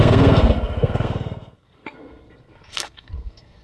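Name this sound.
fishing tackle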